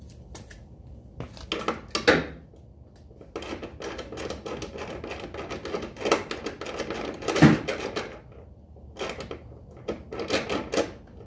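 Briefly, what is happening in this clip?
Metal hand tools clicking and clanking in irregular bouts of rapid clicks.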